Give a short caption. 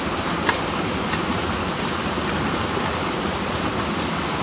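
A fast-flowing river in spate, rushing steadily close by.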